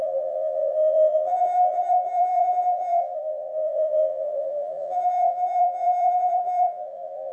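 Morse code (CW) received on an Icom IC-7300 transceiver on the 15 m band, heard from its speaker. A mid-pitched keyed tone comes in two stretches of about a second and a half each, over steady static squeezed into a narrow pitch band by the receiver's CW filter.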